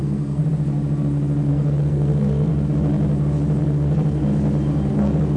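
Medical helicopter running on the helipad with its rotor turning: a steady, loud, low hum of the rotor and turbine engines that holds even throughout.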